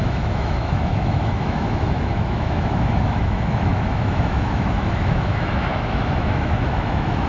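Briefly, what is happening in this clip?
Steady roar of a twin-engine jet airliner at takeoff power on its takeoff roll.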